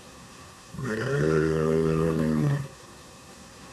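A man's drawn-out, steady "hmmm" hum, one low held note of about two seconds starting about a second in.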